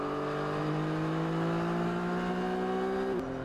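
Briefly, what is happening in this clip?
A 2021 Yamaha MT-09's 890 cc three-cylinder engine through its stock exhaust while riding.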